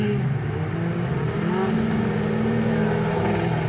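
Autocross race cars' engines revving hard on a dirt circuit, more than one at once, their pitch rising and falling as they accelerate and lift.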